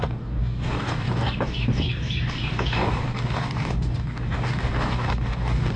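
Dry cake mix pouring from its bag into a cast iron Dutch oven, a soft rustling with a few light clicks of the bag. Partway through, a bird chirps in a quick run of about six notes.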